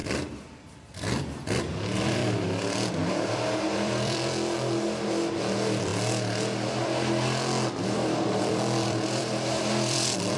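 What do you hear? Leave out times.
Monster truck engines revving hard, with the pitch climbing and falling over and over as the throttle is worked.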